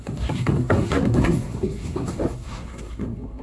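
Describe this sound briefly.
Irregular handling noise: small clicks, taps and rustles of flexible plastic tubing being worked into place on a spin dryer.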